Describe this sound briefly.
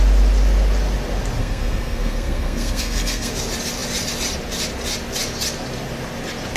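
Hands rubbing and scraping over a plastic part freshly patched with super glue and baking soda.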